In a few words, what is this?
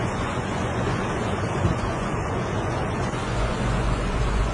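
floodwater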